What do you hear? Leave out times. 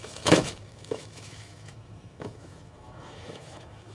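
Plastic shrink wrap being torn and peeled off a cardboard trading-card box, with crinkling. It comes as a few short, faint rustles spread apart.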